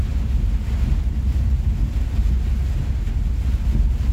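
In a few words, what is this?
truck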